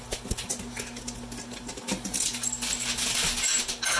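Hand screwdriver backing a screw out of an old thermostat's plastic wall plate: small irregular scratching clicks and ticks, with a sharp click about half a second in and a few more rattles near the end.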